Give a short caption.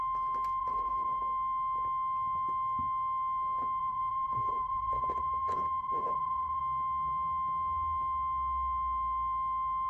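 Steady sine-wave line-up test tone played with colour bars. It holds one unchanging pitch.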